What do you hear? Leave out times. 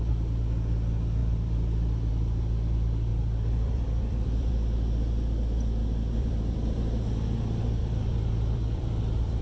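Cessna 172 Skyhawk's piston engine and propeller droning steadily in flight, heard inside the cabin, with an unchanging low pitch.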